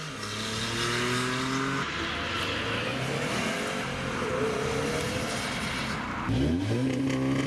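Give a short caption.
Performance cars accelerating hard away one after another, their engines revving up and dropping back at each gear change, with abrupt cuts between cars. A yellow Abarth 500 hot hatch pulls away first.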